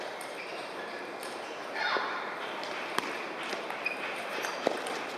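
Table tennis ball clicking sharply off paddle and table during a point, a few separate hits in the second half, over the steady murmur of a large hall where other tables' balls click and people talk.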